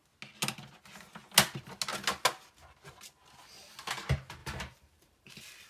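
Heavy patterned craft paper being scored on a paper trimmer and handled on a cutting mat. There is a run of sharp clicks and crisp paper rustles, then a single low thump about four seconds in, and a short sliding rustle of paper near the end.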